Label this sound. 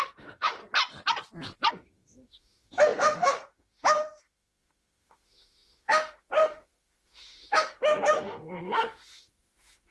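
dog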